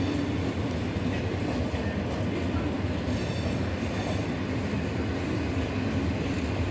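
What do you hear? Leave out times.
SNCF TER train of Corail coaches hauled by an electric locomotive rolling past along the platform track, a steady rumble of wheels on rail.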